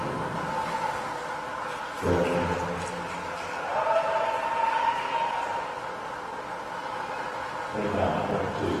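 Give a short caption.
Steady hum of an indoor pool hall.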